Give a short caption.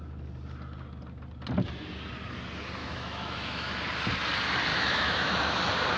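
Car driving through rain: a low engine hum inside the cabin with scattered light taps.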